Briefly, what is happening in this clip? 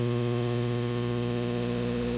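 Steady low electrical mains hum on the audio line, with no other sound.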